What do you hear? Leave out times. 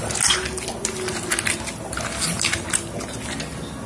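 Wet squelching of salted, rinsed bottle gourd pieces squeezed by hand in a steel pot to press the water out, in short irregular squishes.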